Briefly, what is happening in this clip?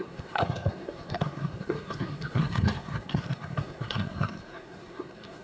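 Baked clay pot (gullak) being bitten and chewed: a few sharp crunches.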